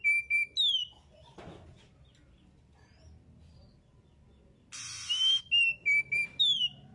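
Female oriental magpie-robin calling, as a bird in breeding condition calls for a mate: a short whistled phrase of falling notes ending in a downward slur, given twice, at the start and again about five seconds in. A short hiss comes just before the second phrase.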